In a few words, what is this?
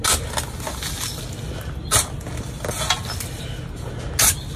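shovel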